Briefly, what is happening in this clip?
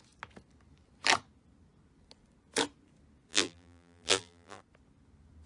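Sharp pops and clicks of air pockets bursting as hands press, squeeze and stretch thick pink slime. About a dozen loud pops at irregular intervals, with softer crackles between them.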